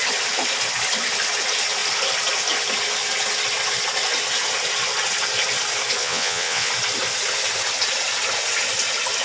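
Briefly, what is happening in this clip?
Steady rush of water running and splashing into a koi pond.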